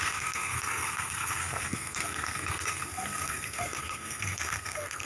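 Light rain falling, with scattered drops ticking irregularly over a soft hiss.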